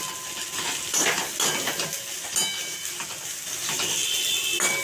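A spatula stirring and scraping a thick frying fish masala in a kadai, knocking against the pan several times so that it rings briefly, over a steady sizzle.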